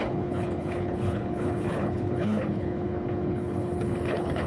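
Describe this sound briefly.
Flatbed tow truck running steadily as its winch pulls a BMW convertible up the tilted bed, a constant hum with a held tone.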